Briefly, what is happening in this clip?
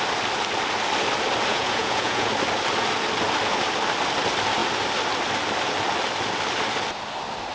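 Small waterfall splashing steadily into a pool.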